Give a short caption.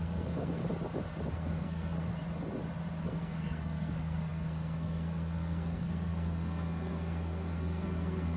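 Heavy diesel engine of earthmoving machinery running under load.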